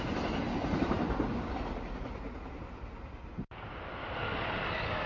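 Train wheels rolling on rail with clattering over the joints, fading as the train moves away. After a sudden cut about three and a half seconds in, another train is passing close by: a steady running noise with a whine held on a few even pitches.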